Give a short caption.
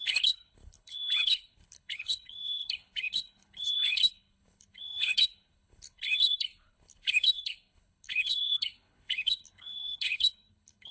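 A caged prenjak kepala merah calling noisily and without letup.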